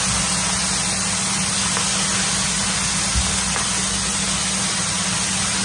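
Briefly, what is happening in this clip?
Pollock fillets sizzling steadily in hot, deep grease, a constant even hiss of frying.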